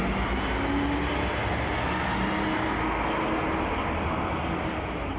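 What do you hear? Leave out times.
City buses passing and pulling away in street traffic, their engines revving up as they accelerate, in several short clips cut together with brief silent gaps between them.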